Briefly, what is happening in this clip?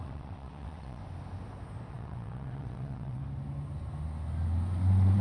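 A slow procession of Chevrolet Corvettes driving past, their V8 engines running with a low steady note.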